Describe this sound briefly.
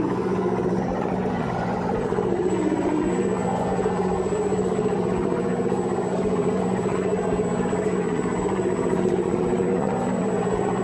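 Fishing boat's engine running steadily with an even, unchanging hum.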